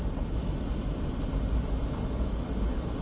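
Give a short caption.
Cabin noise of a Boeing 737-800 descending on approach: a steady low rumble of its engines and the airflow around the fuselage, heard from inside the cabin.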